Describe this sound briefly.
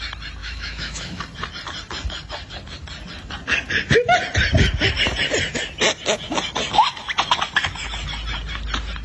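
Rustling and crunching of dry grass and brush underfoot while walking.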